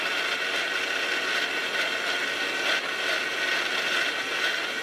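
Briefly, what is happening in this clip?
Ricco 1000-watt mixer grinder running at full speed, grinding ginger and chilli with a little water into paste in its small stainless steel jar, with a steady high whine.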